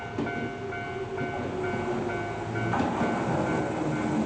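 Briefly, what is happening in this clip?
Shizuoka Railway 1000-series electric train running in, its motor whine falling in pitch as it slows over rumbling wheel and rail noise.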